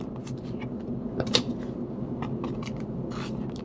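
Glossy trading cards being flipped and slid against each other in the hands: faint swishes and light clicks, with one sharper click about one and a half seconds in.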